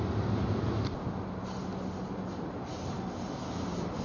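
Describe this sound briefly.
BNSF diesel freight locomotives passing close below, their engines humming steadily.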